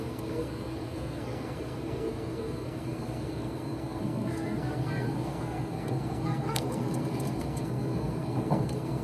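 Inside the cabin of an Odakyu limited express electric train running at speed: a steady low rumble with a constant hum, growing a little louder in the second half. A few sharp clicks stand out, one just after the start and one about six and a half seconds in.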